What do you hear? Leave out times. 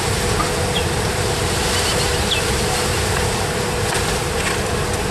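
A low, steady buzzing hum, with a few soft clicks and taps from a lead-test swab, card and swab tube being handled.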